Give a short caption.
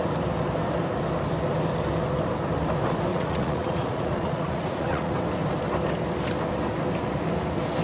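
Tour coach's engine and road noise, a steady drone heard from inside the cabin while it drives.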